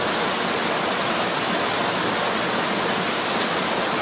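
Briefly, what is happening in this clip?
Steady rush of a stream running over rocks, an even hiss of water that never lets up.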